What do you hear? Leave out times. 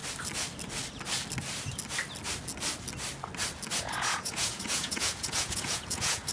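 Blue-fronted Amazon parrot flapping and shaking its wet wings while bathing in a water spray.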